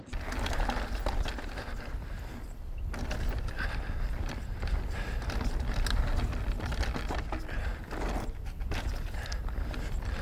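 Mountain bike riding fast down a dirt trail: wind buffeting the rider's camera microphone with a heavy rumble, and tyres and bike rattling and clicking over the ground. It starts suddenly just after the beginning as the bike gets going.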